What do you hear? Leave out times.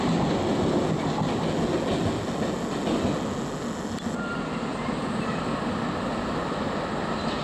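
Seibu 40000 series electric train running past at speed, a dense steady rumble of wheels on rail and running gear.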